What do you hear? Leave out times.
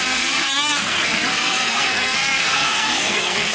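Several small two-stroke engines of 5th-scale gas RC off-road trucks racing together, their pitches rising and falling as they rev and back off.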